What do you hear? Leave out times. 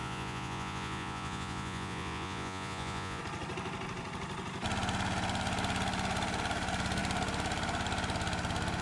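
Kubota 11 hp single-cylinder diesel engine of a two-wheel hand tractor running steadily under load while the tractor works a flooded rice paddy.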